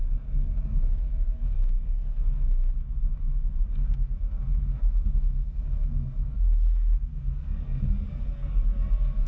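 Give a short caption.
Komatsu WA270 wheel loader's diesel engine running under load with a steady low rumble, and a faint whine that rises and falls as the machine drives and pushes snow.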